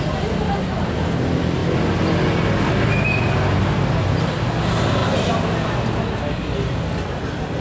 Soundscapes > Urban
Camp John Hay - General Ambience 2
This audio recording is included in the Camp John Hay Sounds Collection for the General Ambience Series pack. This recording, which immerses listeners in an authentic and richly textured soundscape, was done at Camp John Hay, a historic, pine-forested former U.S. Military Base in Baguio, Philippines, which has now been converted into a popular mixed-use tourist destination. The recording was made with a cellphone and it caught all the elements of nature and humans present at the site, such as the gentle rustling of pine needles swaying with the wind, birds calling from afar, visitors walking on gravel pathways, conversations being discreetly carried out, leaves flapping from time to time, and the quiet atmosphere of a high-up forested environment. These recordings create a very lifelike atmosphere that is very wide in usage from teaching to artistic work, and even in the background to just relaxing.
ambience, atmospheric, audio, background, cinematic, design, destination, environment, environmental, forest, game, immersive, location, mixed-use, mobile, natural, nature, outdoor, pine, quiet, recording, scenic, site, sound, sounds, tourist, trees